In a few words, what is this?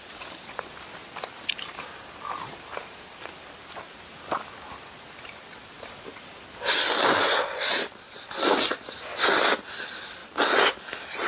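slurping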